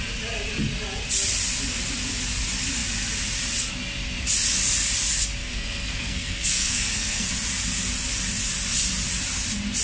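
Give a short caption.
Paint spray gun hissing in bursts as Awlgrip polyurethane topcoat is sprayed.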